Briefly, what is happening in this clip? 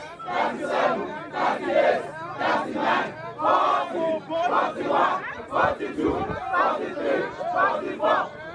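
A large crowd shouting and cheering together in jubilation, many voices at once, loud and continuous.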